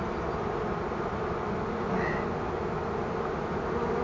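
Honeybees buzzing steadily around an open hive.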